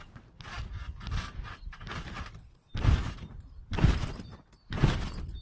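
Trampoline mat thudding and rustling as someone bounces on it, about one bounce a second from about three seconds in, with quieter scuffing on the mat before that.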